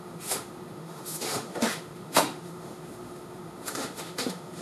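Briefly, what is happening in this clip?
Body filler being spread with a hand spreader over a bare, welded steel patch panel: short, irregular scraping strokes, more than a dozen.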